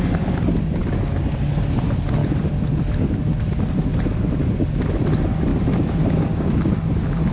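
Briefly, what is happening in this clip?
Mazda MX-5 NC's four-cylinder engine pulling hard at track speed, its note climbing in several long stretches, under heavy wind buffeting on the microphone in the open-top cockpit.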